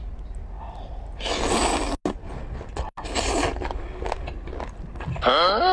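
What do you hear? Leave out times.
Close-miked eating of spicy boneless chicken feet with chopsticks: bites and chewing with many small crunchy clicks.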